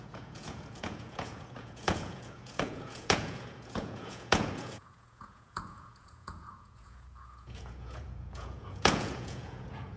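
Boxing gloves striking a hanging Title Boxing heavy bag in irregular punches, sharp slaps and thuds, with the bag's chain jingling. There is a lull in the middle, then one hard punch, the loudest hit.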